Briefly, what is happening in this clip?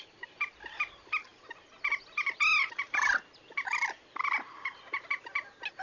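Moorhen calling: runs of short, sharp clucking calls.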